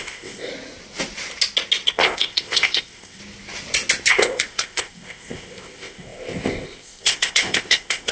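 Quick runs of lip-smacking kissing sounds, made to call hidden puppies out. There are three bursts of rapid smacks, each about a second long.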